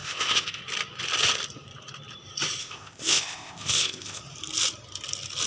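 Cardboard and plastic packaging rustling and crinkling in a series of short bursts as a plastic-wrapped item is pulled out of a cardboard shipping box.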